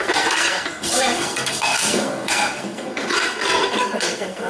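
Kitchenware being handled: dishes and metal pans clattering and clinking in an irregular run of sharp knocks, some with a short ring.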